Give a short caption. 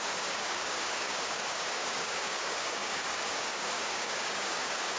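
Fast river water rushing and churning over rocks in a steady, unbroken roar of white water.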